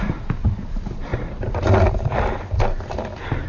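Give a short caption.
Paintball markers firing in scattered sharp pops over a constant low rumble on a head-mounted camera's microphone.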